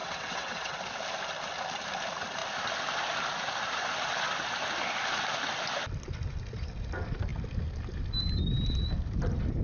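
Water pouring steadily with a rushing splash, which cuts off suddenly about five and a half seconds in; after that a low rumble with a few short high whistles.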